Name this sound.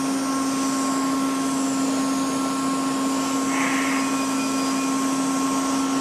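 laser machine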